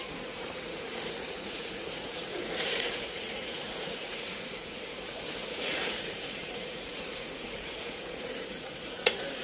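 Leafy greens sizzling and hissing in a metal pot over a wood fire while they are stirred, with louder swells of hiss now and then. Two sharp clicks near the end, a metal ladle knocking against the pot.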